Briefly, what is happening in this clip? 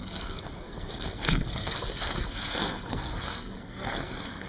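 Wind buffeting the microphone and water rushing and splashing along the hull of a Banshee sailing dinghy under way, with irregular splashes and gusts.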